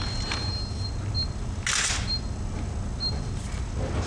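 Still-camera shutters clicking: a few faint clicks and one louder, longer click about halfway through.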